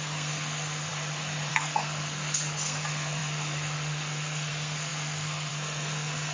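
Steady mechanical hum and hiss, with a few light clinks of a steel spoon and pan against a glass bowl about two to three seconds in.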